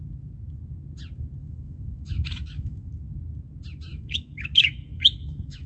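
Small birds chirping: scattered short, high chirps, with a quick run of louder ones about three and a half to four and a half seconds in, over a steady low background rumble.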